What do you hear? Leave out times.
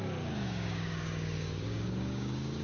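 Full-size pickup truck's engine revving hard during a burnout, its pitch climbing and dropping several times while the rear tyres spin in place.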